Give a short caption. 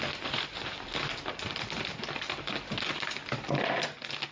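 Dry brown rice pouring from its plastic bag into a plastic storage container: a dense, steady patter of grains.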